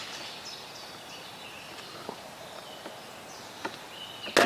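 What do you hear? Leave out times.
Rustling and crunching of dry leaves and undergrowth as a person moves through woodland, in several bursts.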